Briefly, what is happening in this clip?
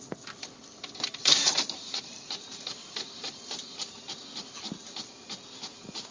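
HP all-in-one inkjet printer printing: a steady run of quick clicks and mechanical whirring as the print head shuttles and the paper advances.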